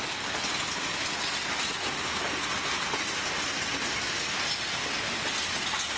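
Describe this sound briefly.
A long freight train of open-top coal wagons rolling past close by with a steady rolling noise, the wheels clicking over the rail joints.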